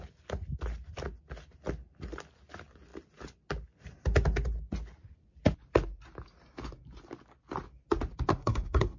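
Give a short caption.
Fluffy pale-green slime being stretched, pressed and squeezed by hand, giving a dense, irregular run of sticky crackles and clicking pops.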